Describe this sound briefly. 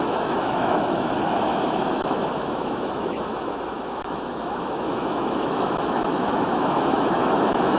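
Sea surf breaking and washing onto a sandy beach. The noise swells and eases several times as the waves come in.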